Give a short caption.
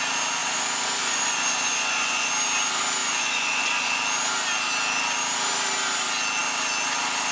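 Dremel 3000 rotary tool running with a sanding band drum, sanding old glue and rubber off a car intake hose.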